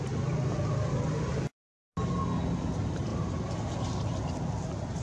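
Steady low rumbling background noise, cut off for about half a second around one and a half seconds in, with a faint thin tone.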